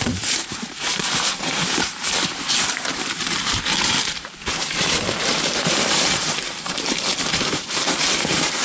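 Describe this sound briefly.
Irregular crunching and rustling with frequent sharp knocks, like movement and handling of things in snow.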